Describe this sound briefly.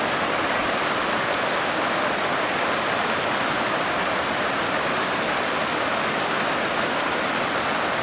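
A boulder-strewn river rushing through rapids: a steady, even rush of white water.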